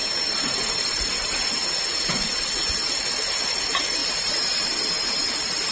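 Steady high-pitched drone of forest insects over a faint hiss, with one short click about four seconds in.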